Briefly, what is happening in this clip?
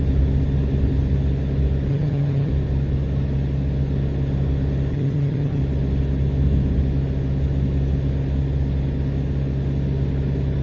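Steady low drone of a parked refrigerated tractor-trailer's diesel running.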